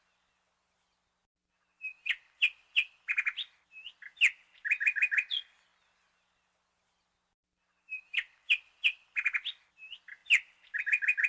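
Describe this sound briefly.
Birds chirping.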